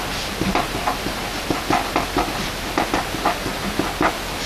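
Pen writing on paper: a string of short, irregular strokes as a line of words is handwritten, over a steady background hiss.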